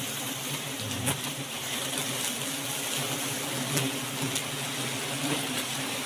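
Giant honey bee (Apis dorsata) colony buzzing close up: a steady, dense hum from the mass of bees covering the comb.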